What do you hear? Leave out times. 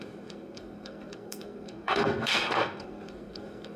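A ceramic bowl clinking now and then on a pot of boiling water.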